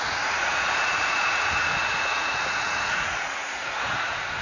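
Corded right-angle drill, geared down for torque, running steadily with a mixing paddle churning thick lime plaster in a 5-gallon bucket; a steady motor whine.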